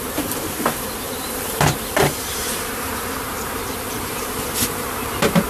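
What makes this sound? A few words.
honeybees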